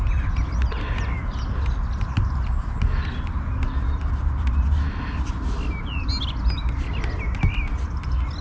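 Outdoor ambience: wind buffeting the microphone with a low rumble, small birds chirping on and off, and light scratching of a graphite stick on paper.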